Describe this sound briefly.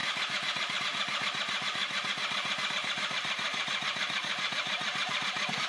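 Small two-stroke scooter engine of a 1996 Rexy 50 being spun over by its starter with the carburettor removed, turning over steadily in a fast, even rhythm.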